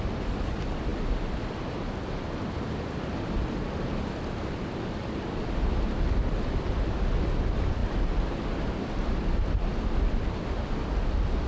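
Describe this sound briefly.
Wind buffeting the microphone.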